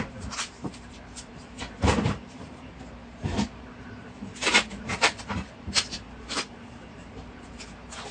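Metal wire H-stakes and duct tape being handled on carpet: a string of short, sharp rustles, scrapes and clicks, bunched in the middle and loudest about halfway through.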